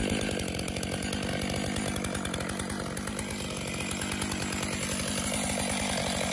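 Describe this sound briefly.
Freshly rebuilt Stihl MS661 two-stroke chainsaw idling steadily.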